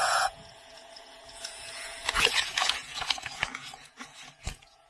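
A brief loud rush of water as the camera breaks the surface. It is followed by scattered clicks and knocks and one dull thump, typical of scuba gear being handled on a boat deck.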